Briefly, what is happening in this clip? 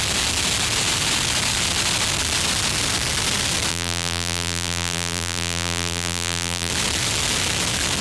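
Harsh noise recording: a dense, unchanging wall of distorted static with a heavy low rumble beneath a hiss, with no rhythm or breaks.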